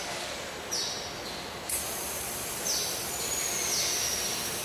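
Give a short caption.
Shop machinery running.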